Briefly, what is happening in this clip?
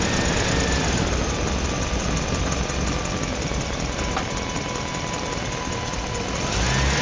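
Small electric motor of a remote-control toy monster truck whining, its pitch rising and falling again and again as it speeds up and slows down.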